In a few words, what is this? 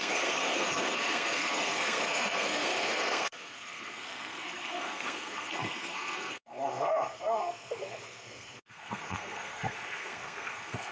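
river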